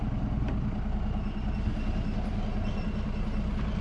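Heavy goods truck's diesel engine idling steadily while the loaded truck stands still, a low, even drone.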